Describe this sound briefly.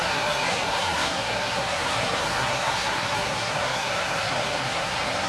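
Scania P 400 truck's diesel engine idling steadily while it drives the loader crane's hydraulics, as the knuckle boom folds in, with a steady whine over the engine drone.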